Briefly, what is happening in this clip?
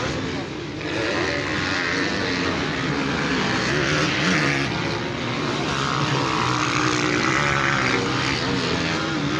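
Several motocross bikes' engines running hard around the track, their pitch climbing and falling as riders rev and shift.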